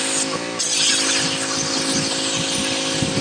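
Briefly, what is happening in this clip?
Pressure washer running with a steady machine hum, its water jet blasting the concrete driveway in long bursts of loud hiss.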